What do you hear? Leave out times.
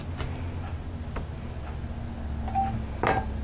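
Small hard clicks and taps from handling a mobile phone's plastic back cover and battery while taking its SIM card out.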